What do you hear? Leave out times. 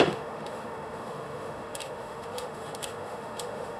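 Hex driver working small screws into the aluminium lockouts of an RC rock-crawler axle.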